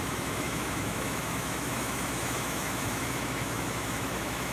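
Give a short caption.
An engine running steadily at idle, a low drone under a steady hiss, with city street noise.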